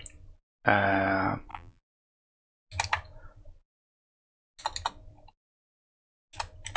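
A man's drawn-out wordless "hmm", about a second long, followed by three short bursts of typing on a laptop keyboard.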